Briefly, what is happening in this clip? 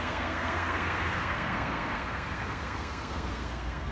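Road traffic noise.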